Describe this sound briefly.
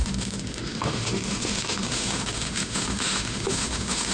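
Plastic shrink wrap being torn and peeled off a DVD case.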